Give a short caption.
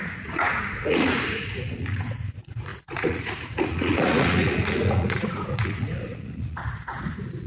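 Table tennis rallies: the ball clicking back and forth off paddles and table in quick runs of hits, with short pauses between points, in a large echoing hall.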